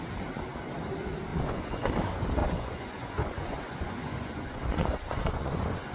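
Wind buffeting the microphone over the low, steady rumble of a departing Airbus A320-214's CFM56 jet engines, with irregular gusts.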